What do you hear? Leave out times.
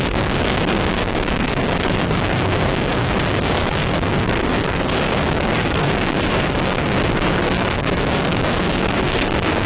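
Snowmobile engine running steadily at speed, mixed with wind rushing over the microphone; loud and unbroken throughout.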